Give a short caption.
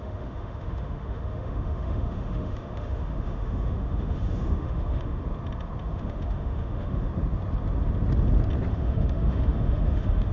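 Rolls-Royce Trent XWB jet engines of an Airbus A350 on final approach.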